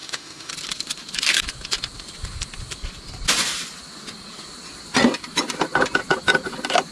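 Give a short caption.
A steady, high insect drone.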